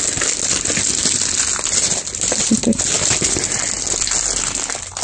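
Clear plastic packaging crinkling as hands handle a stamp packet and pull at a magazine's cellophane wrap: a steady run of small crackles.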